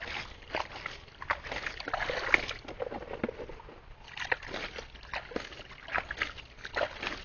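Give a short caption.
Water sloshing and splashing as a toy dump truck is washed in a shallow stream.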